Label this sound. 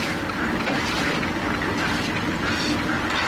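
duck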